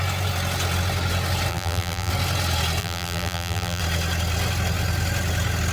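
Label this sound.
bulldozer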